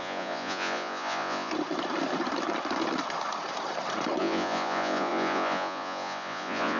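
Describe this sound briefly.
Miniature railway train running along ground-level track, its wheels clicking over rail joints and points with a steady rolling rumble.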